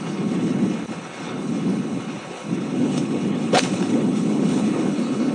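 Wind buffeting the microphone, then a single sharp crack about three and a half seconds in: a pitching wedge striking a golf ball out of long rough grass.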